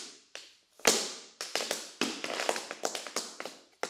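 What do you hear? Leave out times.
Tap shoes on a hard floor in an unaccompanied tap dance improvisation.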